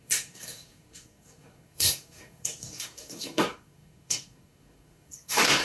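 Clicks and rustles of wires and spade connectors being handled and pushed onto the terminal block of a washing machine motor: a few sharp clicks, a quick run of small clicks and scrapes in the middle, and a louder, longer rustle near the end.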